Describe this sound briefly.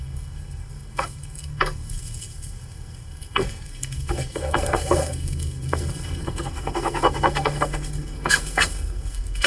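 Metal spatula scraping and tapping against a nonstick frying pan in scattered light clicks and knocks.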